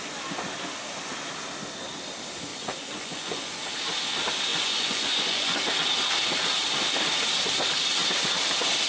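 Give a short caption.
Steam train hissing and running, a loud steady hiss.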